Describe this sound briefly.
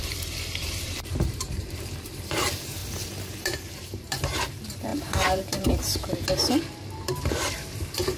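Chicken pieces and onions frying and sizzling in oil in a nonstick pot, stirred with a spatula that scrapes and knocks against the pot many times.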